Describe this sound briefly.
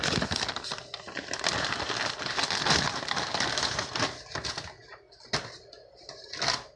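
Plastic meat packaging crinkling as it is handled.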